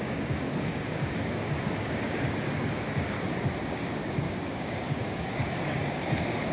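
Ocean surf breaking on the beach, a steady wash of waves. Wind rumbles on the microphone.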